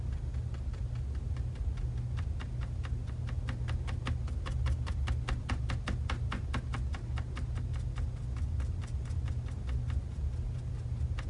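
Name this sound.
paintbrush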